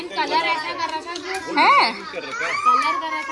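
High-pitched voices of children and women talking and calling out over each other, with one loud high call rising and falling about one and a half seconds in.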